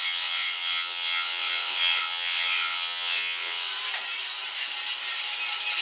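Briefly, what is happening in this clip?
A motor-driven machine running steadily: a dense whirring hiss over a steady hum, pulsing slightly in loudness.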